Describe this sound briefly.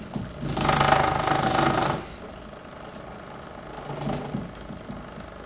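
Small DC motor running off a charged capacitor bank, belt-driving a three-phase motor used as an alternator through a large spoked pulley. It makes a steady mechanical running hum.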